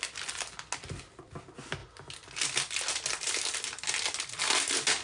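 Packaging crinkling and rustling as it is handled, an irregular crackle that is loudest near the end.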